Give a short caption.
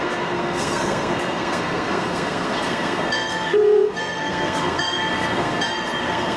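Amtrak AEM-7 electric locomotive train at the platform.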